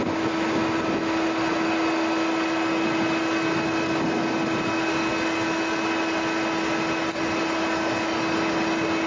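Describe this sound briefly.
Jaroma DSFA 40 thickness planer running with no wood fed.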